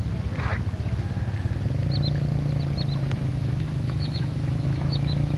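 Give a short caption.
Outdoor ambience of many short, high chirps from small animals calling throughout, over a steady low hum.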